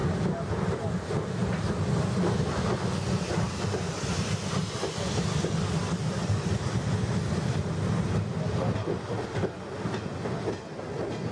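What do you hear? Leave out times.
A long train of vintage passenger coaches running past at speed, wheels knocking over the rail joints in a steady rolling rush.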